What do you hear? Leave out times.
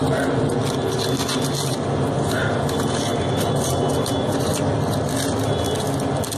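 Crepe paper and floral tape rustling and crinkling close up as the tape is wound around a wire stem, with many small crackles throughout.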